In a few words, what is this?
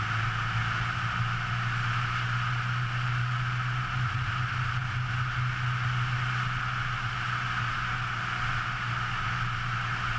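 car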